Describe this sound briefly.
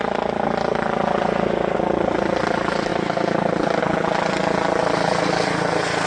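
ADAC air-rescue helicopter flying in low overhead and coming in to land, its rotor and turbine sound loud and steady throughout.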